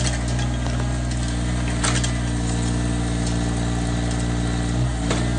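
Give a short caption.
Mini excavator engine running at a steady pitch, with a few short sharp knocks from the machine at work.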